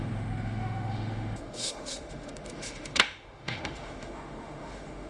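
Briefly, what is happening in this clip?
A knife cutting a cucumber on a stainless steel tray: a few sharp clicks of the blade tapping the metal.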